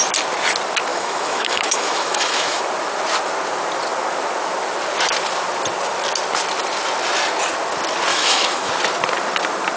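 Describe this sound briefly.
Scattered clicks and scrapes from a climber moving along a steel via ferrata cable, the gear and the handheld camera knocking and rubbing, over a steady hiss.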